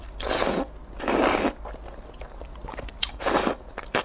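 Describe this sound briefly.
Close-miked slurping of saucy noodles.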